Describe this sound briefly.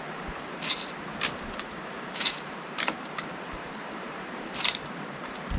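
Steller's jay pecking at sunflower seeds in a feeder dish.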